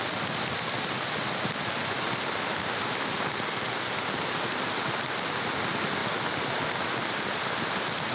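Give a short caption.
Heavy rain falling steadily on a camping tent and tarp: an even, unbroken hiss.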